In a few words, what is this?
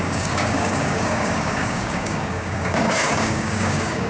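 clatter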